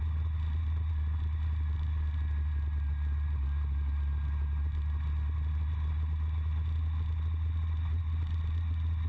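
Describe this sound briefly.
Motorcycle riding steadily at speed, its engine drone mixed with heavy wind rush on a bike-mounted camera's microphone.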